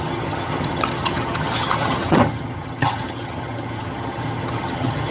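A cricket chirping steadily, a short high chirp about twice a second. About two seconds in comes a single sharp knock, the hot glue gun being set down on the table, along with a few light clicks of handling.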